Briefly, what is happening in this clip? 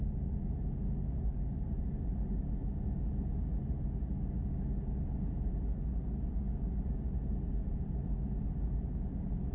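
Car driving at a steady speed: a continuous, even rumble of engine and road noise.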